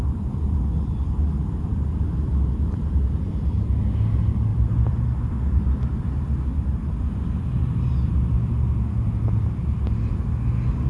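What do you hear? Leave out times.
Low, steady rumble of a passing cargo ship's diesel engine.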